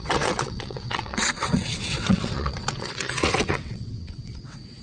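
Crinkling and rustling of a plastic potato chip bag being handled, in irregular sharp crackles that die down about four seconds in.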